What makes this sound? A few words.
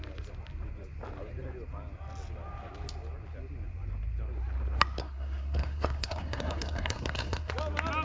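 softball bat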